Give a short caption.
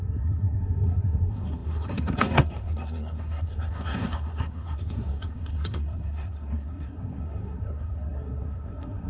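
Scattered metallic clicks and taps from hand-threading brake caliper bolts and handling the caliper and tools, over a steady low hum.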